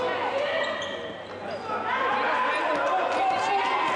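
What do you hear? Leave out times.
A basketball bouncing on an indoor court under players and coaches shouting, which echoes in a large hall.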